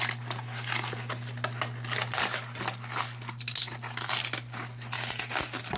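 Cardboard box being opened: packing tape slit with a utility knife and the cardboard flaps torn and crinkled open, in irregular rustling, scraping and tearing. A sharp knock comes near the end.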